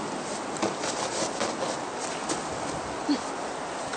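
Snow crunching and a coat rustling as a person gets up out of the snow and picks up a hat: a few short, separate crunches over a steady background hiss.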